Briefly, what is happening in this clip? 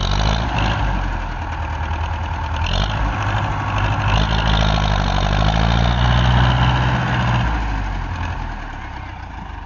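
Belarus tractor's diesel engine working hard under a heavy trailer load, straining enough to lift the front wheels.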